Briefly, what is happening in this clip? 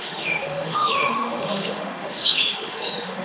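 Red-whiskered bulbul singing.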